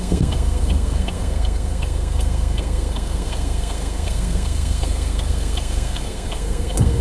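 A car's turn-signal indicator ticks evenly, about three ticks a second, inside the cabin over a low steady engine and road hum. Near the end, a windshield wiper sweeps across the wet glass.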